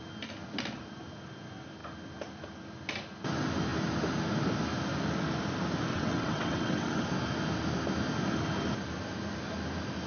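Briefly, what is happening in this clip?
Steady rushing noise of a C-17 Globemaster III's engines and air systems heard from inside the aircraft, changing abruptly at cuts.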